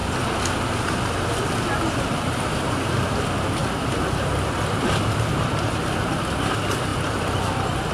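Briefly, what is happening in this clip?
Steady low hum of motorboat engines running at low revs, under the indistinct chatter of a crowd.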